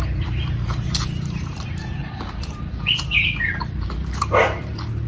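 A neighbour's dog whining and barking: two short whines about three seconds in and a sharp bark a little over a second later, over a steady low hum.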